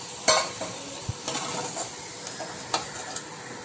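Gulab jamun dough balls frying in hot oil, a steady faint sizzle. A few sharp clicks come through it, about half a second in and twice near the end.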